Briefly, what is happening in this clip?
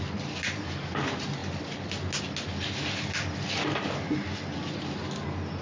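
Cowpea leaves being picked over by hand for cooking: irregular crisp snaps and rustles as leaves are plucked from their stems, over a faint steady background hum.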